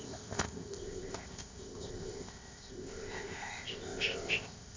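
Pigeon cooing: a short, soft note that rises and falls, repeated about once a second, with a few faint high chirps from small birds in the second half.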